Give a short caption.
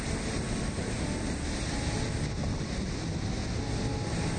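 Steady rush of river water spilling over a dam, with wind noise on the microphone.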